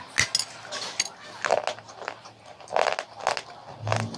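Baked clay being bitten and chewed: a sharp, loud crunch about half a second in, then a string of further crisp crunches as it is broken up in the mouth.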